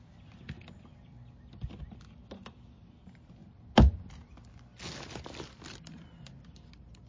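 An RV's exterior storage bay door being opened and handled: small latch clicks, one loud sharp knock about halfway through, then about a second of rustling.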